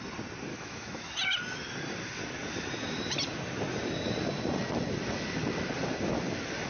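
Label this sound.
wind noise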